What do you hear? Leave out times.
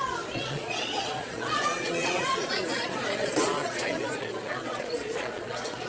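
Indistinct chatter of several people talking at once in a large, echoing hall, with a couple of sharp knocks.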